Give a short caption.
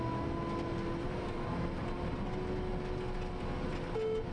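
Self-propelled crop sprayer running steadily while spraying, heard from inside its cab, with a steady drone and whine.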